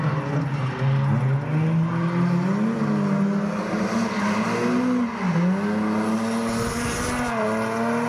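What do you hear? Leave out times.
Drift car engines revving up and down over and over as the cars slide sideways around the course, with tyre squeal underneath.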